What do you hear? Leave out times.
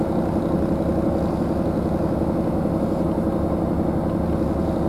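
An engine idling steadily: an even, unchanging hum at a fixed pitch that does not rise or fall.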